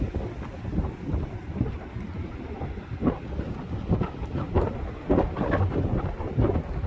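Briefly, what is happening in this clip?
Strong wind buffeting the microphone on an open seashore, with the sea's surf underneath.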